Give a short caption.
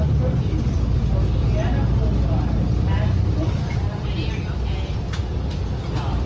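Interior of a 2019 New Flyer XD60 articulated bus under way.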